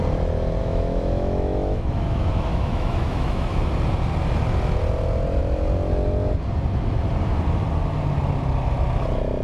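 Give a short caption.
KTM 690 SMC R's single-cylinder LC4 engine under way.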